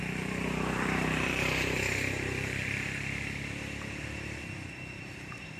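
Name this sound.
vehicle engine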